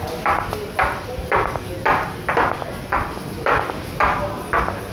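Footsteps of hard-soled shoes walking on a tiled floor, about two steps a second, each heel strike a sharp knock with a short ring after it.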